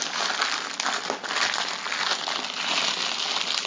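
Plastic bubble wrap crinkling and rustling as it is squeezed and turned in the hands around a wrapped bottle, with scattered sharp crackles, one louder about a second in.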